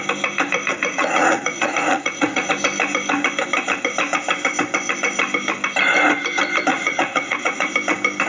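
Fast, continuous clicking and clattering, several clicks a second, over a faint steady hum.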